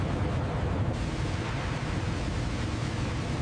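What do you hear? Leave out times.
Water rushing and draining through a paper machine's wire mesh, a steady loud hiss over a low rumble.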